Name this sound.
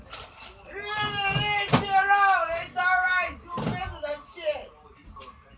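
voice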